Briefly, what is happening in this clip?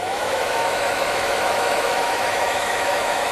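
Hair dryer running with a steady rush of air and a motor whine.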